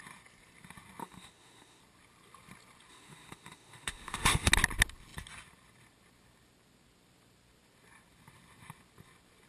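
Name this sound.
water lapping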